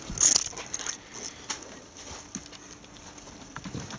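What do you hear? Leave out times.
A ferret and a hand scuffling on couch upholstery: irregular taps, scratches and rubbing.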